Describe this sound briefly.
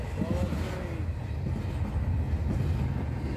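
Double-stack intermodal freight cars rolling past at speed, their steel wheels on the rail making a steady low rumble.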